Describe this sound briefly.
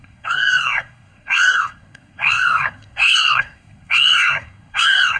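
A cat meowing over and over.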